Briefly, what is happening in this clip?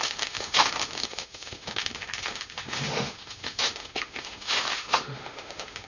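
Foil booster-pack wrapper of a Pokémon Guardians Rising pack crinkling and tearing as it is opened by hand.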